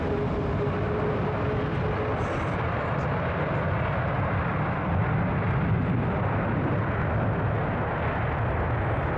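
Boeing 747-400's four General Electric CF6-80C2 turbofan engines running at high thrust as the jumbo jet rolls down a wet, slushy runway: a loud, steady jet noise.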